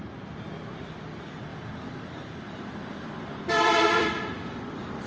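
A single short horn blast, loud and steady in pitch, lasting about half a second a little past three seconds in, over steady background noise.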